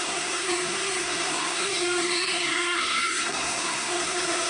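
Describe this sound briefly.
A table-mounted router runs at a steady high whine.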